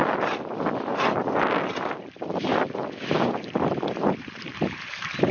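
A short bundle-twig hand broom swishing water across a flooded concrete floor in repeated strokes, with water splashing.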